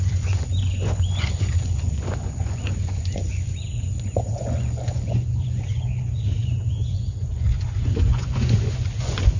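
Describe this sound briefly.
Elephants browsing a leafy thorn bush: scattered rustling of leaves and small crackles of twigs as their trunks pull and strip the branches, over a low steady hum.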